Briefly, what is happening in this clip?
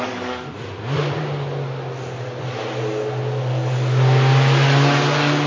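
Porsche 911 race car's flat-six engine at high revs on track.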